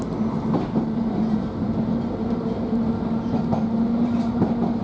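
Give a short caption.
Island Line Class 483 electric train, former London Underground 1938 tube stock, running, heard from inside the carriage: a steady rumble of wheels on rail with occasional clicks, and a motor whine that rises slowly in pitch as the train picks up speed.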